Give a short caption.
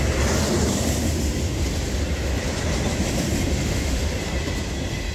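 Freight cars of a rocket booster train rolling past close by: a steady rumble and clatter of steel wheels on the rails, swelling and easing as each car goes by.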